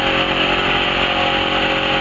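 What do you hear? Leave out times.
Automatic-feed laser cloth-cutting machine running steadily as its laser head traces a cutting pattern across fabric, a constant mechanical hum and hiss.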